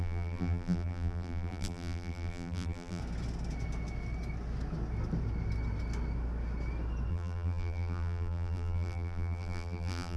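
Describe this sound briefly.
JR West 521 series electric train heard from inside its front car, running slowly with a steady low rumble and hum as it brakes along a platform.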